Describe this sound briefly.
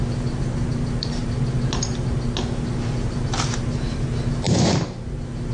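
Hammer striking a hammer-type lug crimper to crimp a lug onto heavy 2-gauge battery cable.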